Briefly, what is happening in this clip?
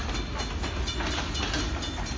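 Open-top hopper cars of a freight train rolling past close by: a steady low rumble of steel wheels on rail, with a running clatter of wheel clicks.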